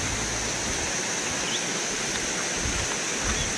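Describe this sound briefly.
Outdoor riverside ambience: a steady hiss with a constant high-pitched drone.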